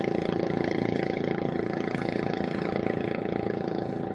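Small boat engine running steadily at a constant low speed. A short sharp knock comes right at the end.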